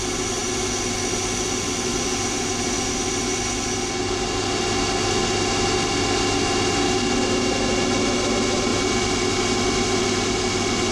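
Small CNC lathe running during a finishing cut with a boring bar inside the bore of a Delrin part: a steady machine hum with several steady whining tones from the spindle and drives. A high whine drops out about four seconds in.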